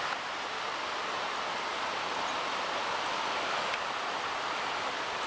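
Steady rush of water, an even hiss that holds at one level without a break.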